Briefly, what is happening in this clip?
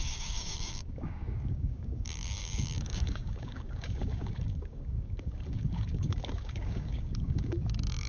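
Wind buffeting the microphone on a fishing kayak, with three bursts of a high hissing whirr from the fishing reel as a fish is fought.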